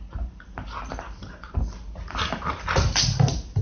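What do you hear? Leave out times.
Two Labrador dogs play-wrestling, growling and barking in short irregular bursts.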